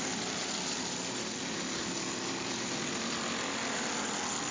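Racing go-kart engines running at speed on the track: a loud, steady drone of overlapping engine notes.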